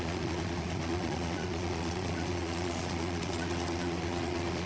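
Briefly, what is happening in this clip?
Engine of a Chance Rides amusement-park train running steadily under way, with the rumble of the cars rolling along the track, heard from aboard.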